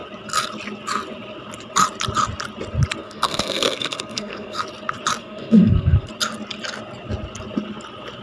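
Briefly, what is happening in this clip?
Crunching and chewing on crisp deep-fried halfbeak (julung-julung) fish head and bones close to the microphone.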